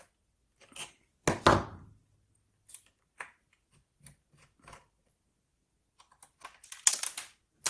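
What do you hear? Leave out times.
Scattered clicks, taps and knocks of a screwdriver, small screws and plastic case parts being handled while a PowerBook 180's display is taken apart.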